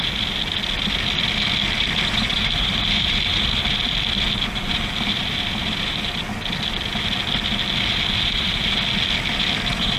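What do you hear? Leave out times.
Wind rushing and buffeting over the camera microphone during paraglider flight.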